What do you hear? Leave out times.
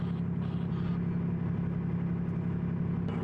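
Military tracked vehicle's engine running with a loud, steady drone.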